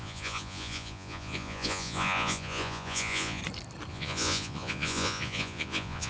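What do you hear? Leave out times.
People eating spicy braised seafood: chewing and mouth noises, with many short clicks and clatters of chopsticks against bowls and shells, over a steady low rumble.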